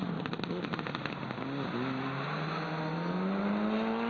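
Rally car engine under hard acceleration, its pitch climbing steadily in one long pull through the second half. A few sharp crackles in the first second.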